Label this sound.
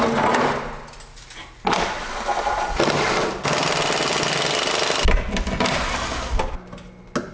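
impact wrench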